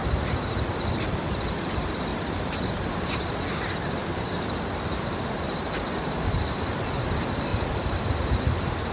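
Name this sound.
insects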